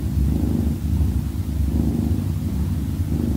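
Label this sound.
cat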